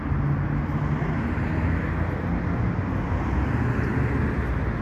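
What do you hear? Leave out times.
Steady city street traffic: cars and other motor vehicles driving past on the road, an even rush of tyres with engine hum rising and falling as they pass.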